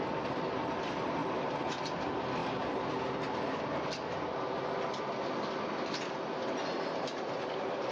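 French fries production line running: electric motors and stainless steel mesh-belt conveyors carrying cut fries make a steady mechanical din, with a faint hum and scattered light clicks and rattles.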